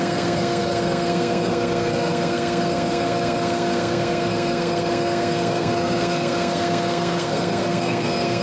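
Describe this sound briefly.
Bourg BB3002 perfect binding line with CMT330 trimmer running in automatic mode: a steady drone of motors and blowers with constant hum tones.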